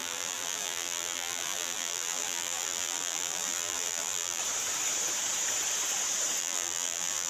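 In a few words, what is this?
stream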